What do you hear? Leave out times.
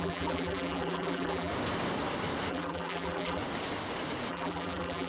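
Steady rain falling.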